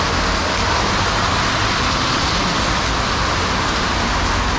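Steady city street traffic noise: an even rumble and hiss with no single events standing out.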